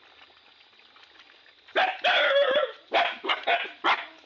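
Young dogs squabbling over food: about two seconds in, one gives a loud drawn-out yelping cry, then short sharp barks and yelps follow about three a second.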